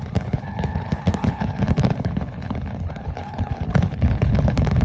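Fireworks display: many shells bursting in quick succession, with dense crackling over a continuous low rumble and a few faint whistles above it.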